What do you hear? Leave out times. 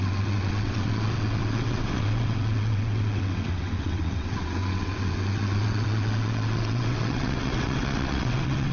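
Honda CB650R's inline-four engine running on the move.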